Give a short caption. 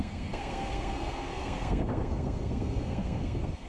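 Steady wind rush and road noise from riding a bicycle, recorded on a helmet- or bike-mounted action camera.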